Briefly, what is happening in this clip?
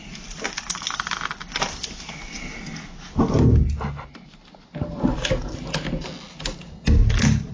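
Stiff plastic clamshell blister pack being cut with scissors and pried apart by hand: a steady run of irregular crackling, snipping and crinkling plastic.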